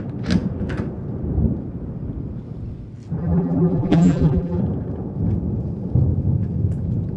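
Rolling thunder over steady rain, with a few sharp drip-like clicks; the rumble swells louder about three seconds in.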